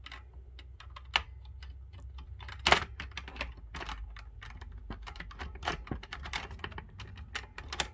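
Irregular clicks and knocks of 3D-printed plastic Enigma rotors and their holder as the rotor stack is wrestled out of the machine by hand, with the loudest knock about two and a half seconds in.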